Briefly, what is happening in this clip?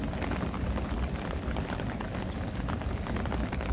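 Spring rain falling, many small drops pattering and ticking in a dense, even patter.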